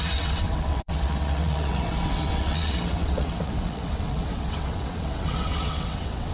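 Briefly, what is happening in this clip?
CSX diesel freight locomotive's air horn sounding for a grade crossing.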